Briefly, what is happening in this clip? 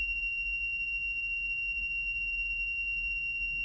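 BSIDE X1 multimeter's built-in buzzer sounding one steady, unbroken high-pitched beep, starting sharply. This is the meter's continuity beep, which sounds when the probes see less than about 30 ohms.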